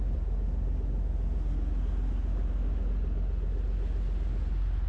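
Fishing boat's engine running steadily with a deep rumble, with wind on the microphone and the wash of the boat's wake.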